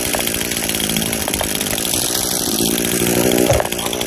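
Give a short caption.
Gas string trimmer's two-stroke engine running at high speed as it edges grass along a sidewalk.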